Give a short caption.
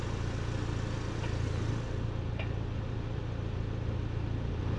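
A Ford Bronco's engine running while the truck stands still.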